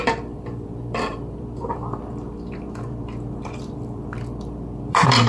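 Broth being ladled from a pot and poured over a whole chicken in a bowl: a few soft splashes and knocks, then a loud, sharp noise lasting about half a second near the end.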